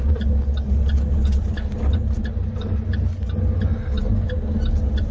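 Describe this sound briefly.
International semi-truck's MaxxForce diesel engine pulling at low speed, heard inside the cab as a strong steady low drone, with light regular ticking.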